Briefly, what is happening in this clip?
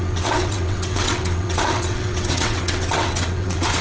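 Brake pad pillow-packing machine running.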